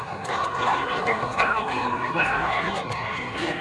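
Crowd of spectators shouting and cheering runners on, many voices overlapping, with one long held call running through the middle.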